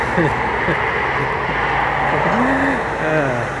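Street background noise with a steady hiss of traffic, broken by a few brief laughs and murmurs of a voice.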